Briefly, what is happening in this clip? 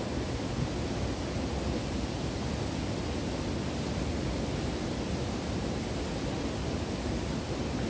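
River water rushing over rocks right beside the microphone: a loud, steady rush with no breaks.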